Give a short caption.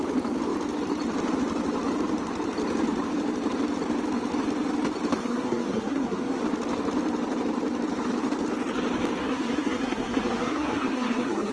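Small engine of a bamboo train (norry) running steadily as it carries the bamboo platform along the rails.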